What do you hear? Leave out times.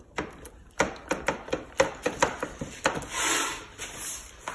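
Gloved fingers rubbing and pressing along plastic film over a wet carbon fiber and resin layup.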